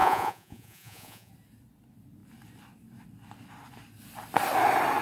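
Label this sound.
embroidery thread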